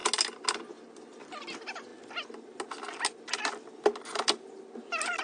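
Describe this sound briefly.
Ratchet wrench with a socket and extension clicking in bursts as the 10 mm door-mirror bolts are backed out, with metallic clinks of the tool and bolts between the bursts.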